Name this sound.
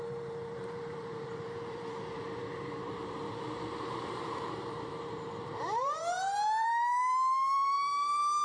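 fire truck siren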